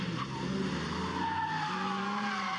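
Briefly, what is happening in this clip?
Ford Focus RS Mk1's turbocharged 2.0-litre four-cylinder driven hard on a circuit, its revs climbing and dropping again and again through gear changes.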